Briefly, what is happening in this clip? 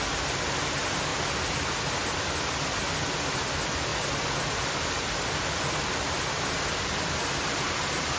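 Waterfall.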